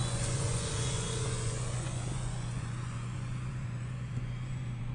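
Large quadcopter (Tarot 650 Sport on 17-inch propellers) flying overhead: a steady, low propeller hum over an even hiss.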